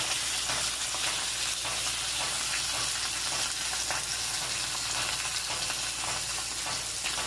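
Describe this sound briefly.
Dried fish frying in hot oil in a pan: a steady sizzle dense with fine crackling.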